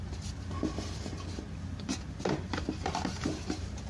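Cardboard retail box of a Garmin Vivoactive HR watch being opened by hand, its lid lifted off the inner tray: a handful of short scrapes, taps and knocks of cardboard, the loudest about two and a half seconds in.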